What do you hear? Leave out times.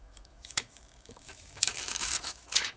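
Backing liner being peeled off a film screen protector.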